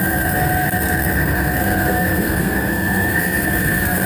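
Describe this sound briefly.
Small whole fish (mijun) deep-frying in a pan of hot oil: a steady sizzle with scattered fine crackles. A steady high whine runs underneath.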